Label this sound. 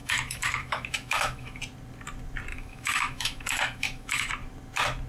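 computer keyboard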